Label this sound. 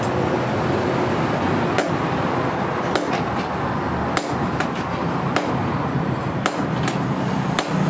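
hammer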